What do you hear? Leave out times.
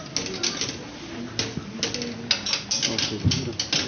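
A metal key rattling and clicking in the lock of a gilded metal grille as it is worked open.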